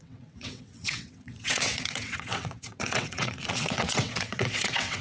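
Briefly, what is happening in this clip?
Thin clear plastic protective film crinkling and crackling as it is peeled off a new smartphone.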